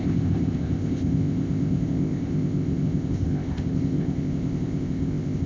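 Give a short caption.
Jet airliner cabin noise heard from a window seat by the wing: engines and rushing air as a steady, even low hum during the descent to land.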